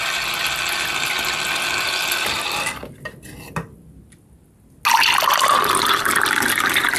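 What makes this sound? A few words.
water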